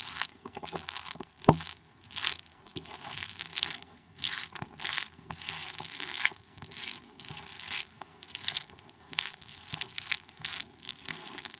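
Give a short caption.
A wooden spoon stirring and mashing rice mixed with cockle sauce and sesame oil in a ceramic bowl.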